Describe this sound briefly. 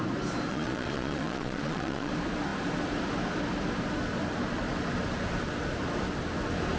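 Steady, loud hum and rumble of Shinkansen bullet trains standing at a station platform.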